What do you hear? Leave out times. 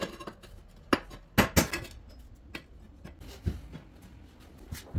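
Glazed floor tiles clinking and knocking against each other and the floor as the pieces are handled, laid and shifted into place: irregular sharp knocks, some louder than others, with quieter clicks in between.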